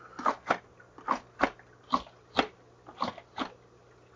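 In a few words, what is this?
priming button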